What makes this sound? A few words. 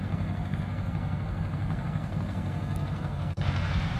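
engine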